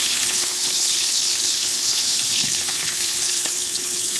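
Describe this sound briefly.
Beef burger patties sizzling in hot rendered beef fat in a titanium-coated stainless steel frying pan, a steady frying hiss.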